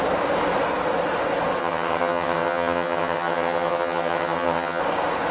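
Disneyland Railroad steam locomotive blowing down, steam rushing out low under the frame in a loud, steady hiss. The hiss starts suddenly and cuts off near the end.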